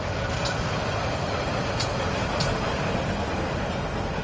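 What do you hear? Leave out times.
Passenger train coaches rolling past on the track: a steady rumble of wheels on rail.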